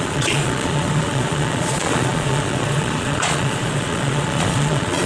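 A steady low machine hum with about four short, sharp clicks or taps spread through it, the sound of ingredient containers and a spoon being handled beside a metal mixing bowl.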